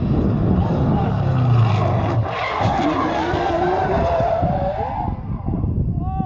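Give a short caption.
A Ford Mustang's engine running hard while its tyres spin and squeal in a burnout, the squeal wavering up and down in pitch.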